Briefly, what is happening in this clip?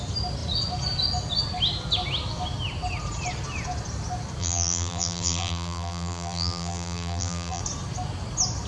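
Birds chirping: many short, sharp high calls scattered throughout, over a steady, fast, even pulsing and a low rumble.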